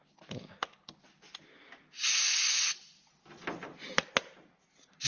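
Compressed air hissing in short bursts as it is fed into the turbocharged SR20DE's intake to pressure-test it for boost leaks. One burst comes about two seconds in and another starts near the end, with light clicks between them.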